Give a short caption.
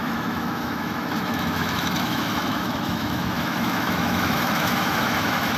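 Engine of a small rice combine harvester running steadily as the machine cuts through standing rice, getting louder as it comes closer.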